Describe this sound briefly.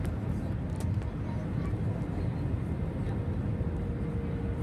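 Steady rumble of a jet airliner's engines and rushing air heard inside the cabin during the descent.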